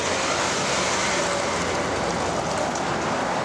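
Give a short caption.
Oshkosh 1070F heavy equipment transporter tractor units hauling loaded low-loader trailers pass close by with steady heavy diesel and tyre noise.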